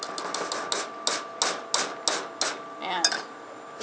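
Wire whisk clicking against a metal saucepan while a thick roux and tomato-juice mixture is whisked smooth to work out lumps: a run of sharp metallic taps, about three a second, that stops after a couple of seconds.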